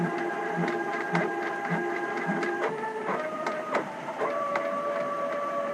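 Stepper motors of a homemade CNC machine, set up as a pen plotter, whining as they drive a marker across paper. Several steady tones change pitch as the moves change. They pulse about twice a second at first, then settle into a steady whine from about two-thirds in.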